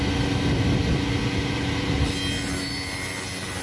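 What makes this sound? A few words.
spindle moulder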